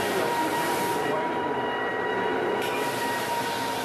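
Floor drum sander running steadily while sanding an old solid-wood parquet floor: a loud, even motor-and-abrasive drone with a constant high whine. The top-end hiss drops away for about a second and a half in the middle.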